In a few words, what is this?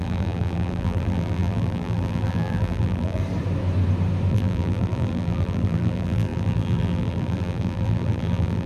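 hum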